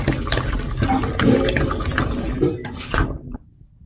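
Chopsticks stirring a wet chopped eggplant and green pepper filling in a stainless steel bowl, mixing in salt: a wet, crackly churning with sharper clicks scattered through it, stopping about three and a half seconds in.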